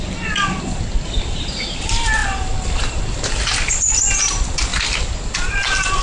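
Cat meowing: several short meows spread over a few seconds, with brief high chirps between them.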